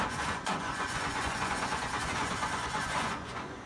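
Four-cylinder inboard engine of a wooden river boat running briefly after being started, then dying away about three and a half seconds in, with a sharp click near the start. It is a hard-starting engine that needs new spark plugs.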